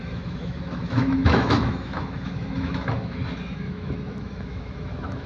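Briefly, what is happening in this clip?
Hitachi hydraulic excavator's diesel engine running steadily under load while digging, with several sharp knocks and clanks spread through.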